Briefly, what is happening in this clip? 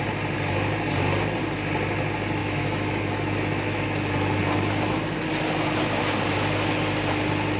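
Backhoe loader's diesel engine running steadily at a constant pitch.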